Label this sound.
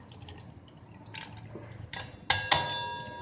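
pouring liquid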